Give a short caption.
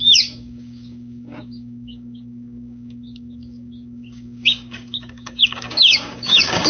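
Newly hatched chicks peeping.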